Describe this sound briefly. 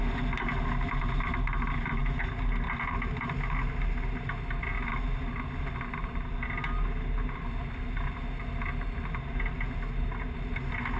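Airflow rushing over a wing-mounted camera on a hang glider in soaring flight: steady wind noise with a low rumble and irregular crackling buffets.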